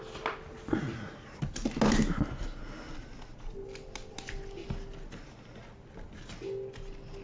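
Trading cards in rigid clear plastic holders being handled and shuffled by hand: scattered plastic clicks and rubbing, with a louder clatter about one and a half seconds in.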